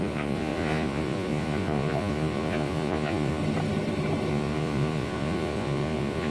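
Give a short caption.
A steady machine hum runs throughout, with small scattered clicks and taps of plastic bowls and plates being handled.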